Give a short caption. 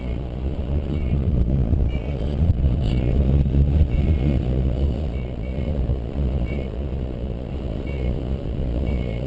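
Wind rushing over the microphone of a paraglider in flight, with a paragliding variometer's short repeated beeps, the sign of the glider climbing in lift.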